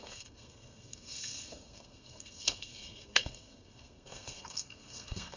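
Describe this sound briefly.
Hardcover picture book handled by hand: stiff pages turned with papery swishes and rustles, broken by several sharp taps and clicks as the book is closed and lifted.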